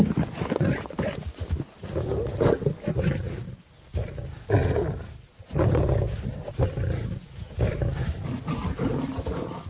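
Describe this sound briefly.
A lioness and a male lion fighting.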